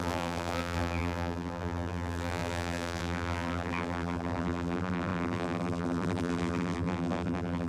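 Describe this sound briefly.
Street traffic: cars and a tram passing on a wide city road, a steady hum of engines and tyres that swells as vehicles go by close.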